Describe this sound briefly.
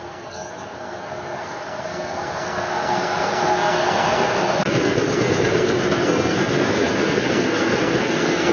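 Electric freight train passing close by.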